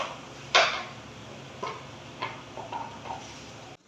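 Hands slapping and tapping a glossy UV marble-effect wall board to press it flat against the wall: two loud sharp slaps less than a second apart, then several lighter taps.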